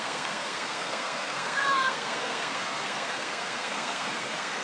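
Mountain stream rushing steadily over rocks and small cascades. A brief high call sounds about two seconds in.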